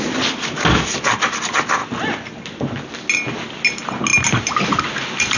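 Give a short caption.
Paintbrushes knocking, swishing and clinking against ceramic mugs and a plastic paint palette.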